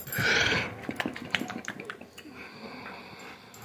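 Raccoon eating a piece of food held in its paws: a short breathy hiss, then a run of small crunching clicks from chewing.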